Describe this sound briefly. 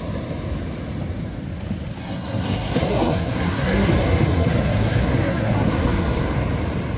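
Big ocean waves breaking.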